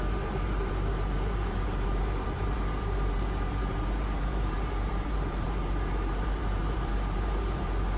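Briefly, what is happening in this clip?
Double-deck SNCF passenger train pulling out of the station.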